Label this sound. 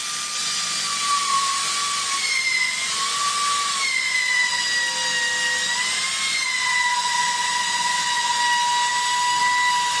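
router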